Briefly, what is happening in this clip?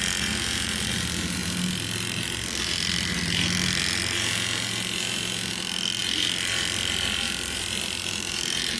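Persian cat purring close to the microphone.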